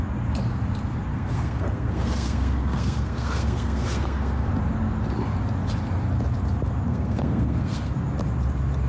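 Steady low hum with scattered light clicks and rustles of handling.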